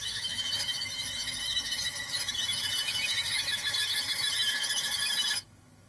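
A young boy crying in a long, high-pitched wail that cuts off suddenly near the end.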